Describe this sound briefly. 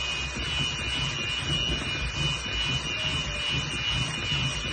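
Electric mixer running steadily at speed, its two wire beaters churning egg-yolk batter in a glass bowl, with a constant high motor whine over a low pulsing hum.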